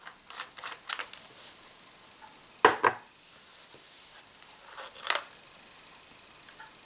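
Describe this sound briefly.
Handling clicks and knocks from an Umarex HDS68 launcher and its clip-on ammo holder being turned over in the hands.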